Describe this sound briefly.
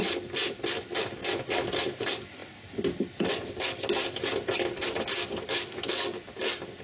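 A socket ratchet wrench clicking as the bracket's mounting bolts are run down to lightly tight, before final torquing.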